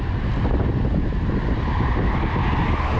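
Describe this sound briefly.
Wind rushing over the microphone and tyre noise of a road bike riding along the road, a steady loud rumble.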